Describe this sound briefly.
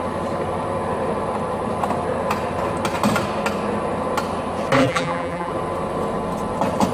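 Automatic dumpling-making machine running with a steady mechanical hum. Scattered clicks run through it.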